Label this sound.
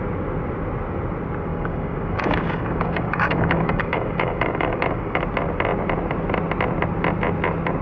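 ship engine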